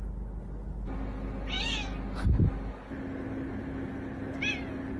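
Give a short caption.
Ginger tabby cat meowing.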